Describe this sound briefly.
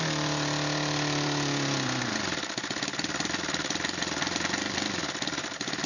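Home-built 10cc single-cylinder four-stroke glow-plug model engine, fitted with an air-rifle silencer, running steadily.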